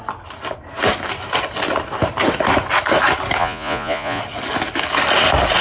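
Small cardboard box being handled and opened by hand, with sharp taps and clicks of long fingernails on the cardboard as the top flap is worked open. A louder rustle comes near the end.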